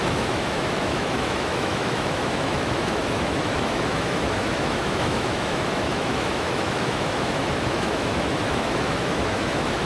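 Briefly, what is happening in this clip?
Whitewater rapid rushing steadily around large boulders.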